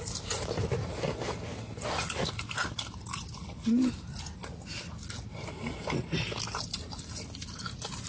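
A person chewing and biting pizza close to the microphone: mouth noises with many scattered small clicks. One short, loud rising sound about halfway through.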